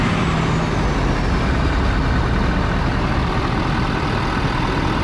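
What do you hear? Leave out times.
Ford 6.7L Power Stroke V8 turbodiesel, breathing through a Banks Ram-Air intake and 5-inch DPF-back exhaust, idling just after start-up.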